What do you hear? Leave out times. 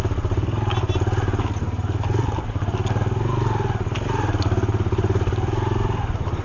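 Motorcycle engine running at low revs with an even beat as the bike picks its way over a rocky dirt track, with a few short knocks along the way.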